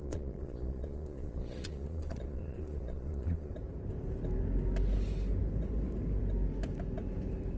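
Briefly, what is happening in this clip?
Steady rumble of a car driving, engine and tyre noise heard from inside the cabin, with a few brief clicks.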